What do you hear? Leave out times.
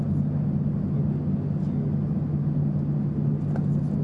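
Cabin noise inside an Airbus A319 taxiing: the jet engines at low power giving a steady low hum with no change.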